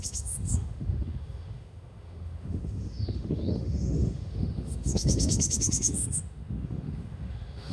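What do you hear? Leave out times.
A caged bananaquit singing.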